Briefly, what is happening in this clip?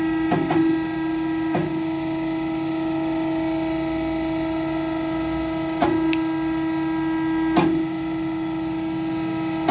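Hydraulic press pump running with a steady hum.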